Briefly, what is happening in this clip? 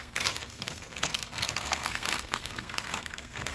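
Kraft paper bag being folded and creased by hand.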